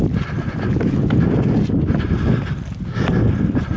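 Running footfalls on a rocky, sandy trail, an irregular patter of knocks, over a steady low rumble of wind on the microphone.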